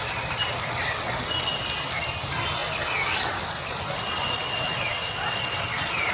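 Cauliflower curry simmering gently in a steel kadai: a faint bubbling hiss, with a couple of light clicks.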